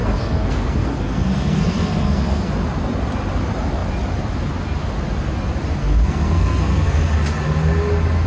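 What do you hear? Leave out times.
Steady city street traffic: the rumble and tyre noise of passing vehicles.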